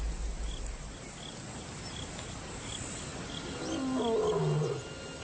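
Lion roaring in the distance, a deep moaning call swelling about four seconds in. It is the territorial roar of a rival pride male proclaiming ownership of the lioness and his ground.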